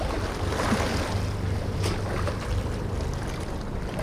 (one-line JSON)
{"title": "岐頭村, Baisha Township - Waves and tides", "date": "2014-10-22 11:22:00", "description": "Sound of the waves, Small beach, Tide\nZoom H6 +Rode NT4", "latitude": "23.65", "longitude": "119.61", "altitude": "3", "timezone": "Asia/Taipei"}